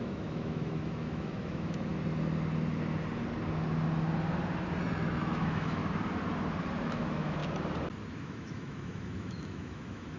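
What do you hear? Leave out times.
Car engine and road noise, running steadily with the engine note shifting up and down.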